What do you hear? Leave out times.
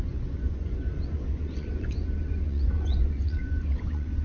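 Outdoor pond-side ambience.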